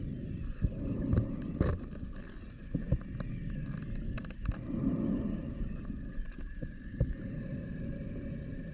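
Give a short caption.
Underwater sound of a scuba diver breathing through a regulator.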